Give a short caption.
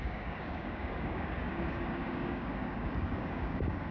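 Distant jet airliner on approach, a steady low rumble that grows slightly louder.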